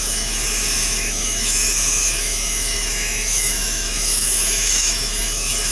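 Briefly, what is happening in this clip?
Cheap USB-rechargeable mini rotary electric shaver running against facial stubble, a steady buzz whose pitch wavers slightly as it is pressed to the skin. It is barely cutting the whiskers.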